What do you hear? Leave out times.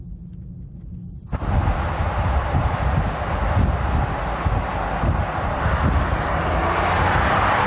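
Audi Q8 TFSI e plug-in hybrid SUV driving, heard as tyre, wind and road rumble in a string of cut-together shots.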